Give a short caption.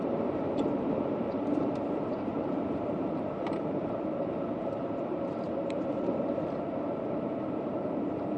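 Car driving on a paved road: a steady drone of engine and tyre noise.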